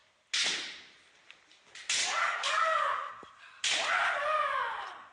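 Kendo fencers' kiai shouts: three loud cries, each starting sharply and trailing off with falling pitch, echoing in a large sports hall, with a single light clack of bamboo shinai between them.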